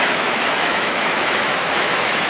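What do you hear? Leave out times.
Tiered mountain waterfall.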